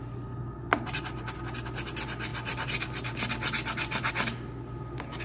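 Coin scraping the coating off a scratch-off lottery ticket in quick repeated strokes. It starts with a click about a second in, pauses briefly, and resumes near the end.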